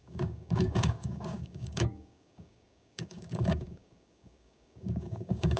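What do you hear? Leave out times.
A car key being worked in the ignition lock.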